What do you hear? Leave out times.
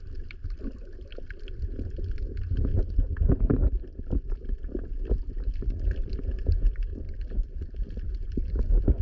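Underwater water noise picked up by a camera in its housing on a coral reef.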